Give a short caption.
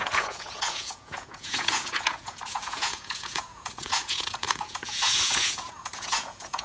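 Drawing strokes on paper: irregular scratchy rustles and small clicks.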